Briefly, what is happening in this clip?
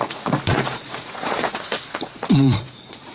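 Rummaging and clatter in a cooler box.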